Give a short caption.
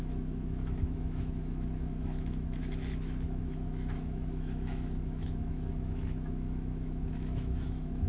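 A steady machine hum with a low rumble, unchanging throughout. Over it, a few faint scuffs and knocks as a rubber ATV tire and inner tube are worked onto a steel rim by hand.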